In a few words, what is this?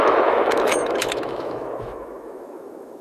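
gunshot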